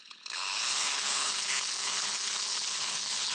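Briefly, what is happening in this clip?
A line trimmer cutting grass along a footpath edge, revving up and dropping back to a quiet idle several times.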